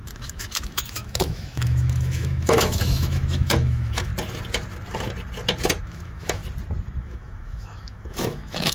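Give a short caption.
Thin perforated aluminum gutter guard being handled and pressed into a gutter.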